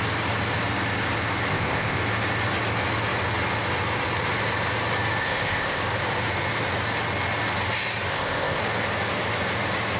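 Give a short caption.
Norfolk Southern freight train's lashup of GE and EMD diesel locomotives rolling slowly past, their engines running with a loud, steady hum.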